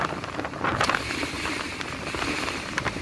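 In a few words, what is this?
wind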